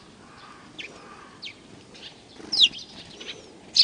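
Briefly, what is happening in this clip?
Eurasian tree sparrows chirping again and again, with wing flaps as they land and jostle on a hand full of seed.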